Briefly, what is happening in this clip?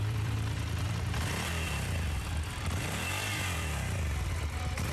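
Ducati Scrambler Nightshift's air-cooled two-cylinder (L-twin) engine running through its stock exhaust. It idles steadily.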